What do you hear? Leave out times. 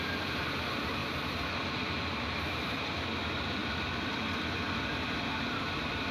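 Steady running noise of a city transit bus, a constant drone with a faint high hum, heard inside the cabin.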